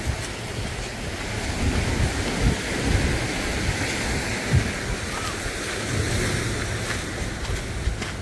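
Wind buffeting the microphone in uneven low gusts, over a steady wash of surf breaking on a sandy beach.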